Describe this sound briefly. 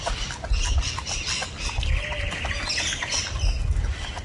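German shepherd puppy chewing and gnawing a raw chicken leg quarter, with irregular crunches and clicks as it bites into the meat and bone.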